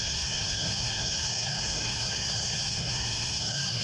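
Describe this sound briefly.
Tractor diesel engine running steadily at a constant pitch, with a steady high hiss above it.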